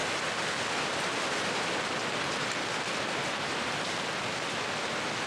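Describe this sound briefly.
Steady, heavy rain hissing on a tent in a storm, with faint individual drop hits.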